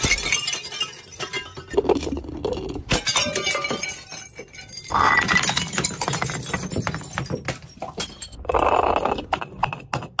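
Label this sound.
glass bottle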